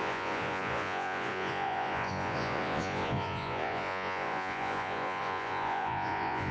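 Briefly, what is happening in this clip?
Live basketball game sound in a gym: a ball dribbling on the hardwood floor, sneakers squeaking, and players, coaches and spectators shouting and talking.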